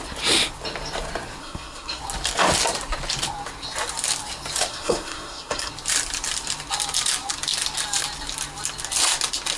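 Hands handling a trading-card box and opening its wrapping: light rustling and crinkling with scattered clicks and taps, the sharpest a single tap about two seconds in.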